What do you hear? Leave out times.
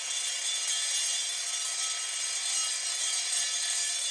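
Evolution R255SMS sliding mitre saw's motor spinning up with a rising whine.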